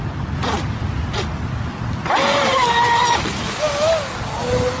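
Electric RC speedboat's brushless motor (TP Power 3640, 2080kv, on a 5S pack) throttling up about two seconds in. A sudden rush of water spray comes with a high motor whine that rises, then holds and wavers as the boat runs at speed. The motor is turning at higher RPM on a newly changed propeller. Two short bursts are heard about half a second in.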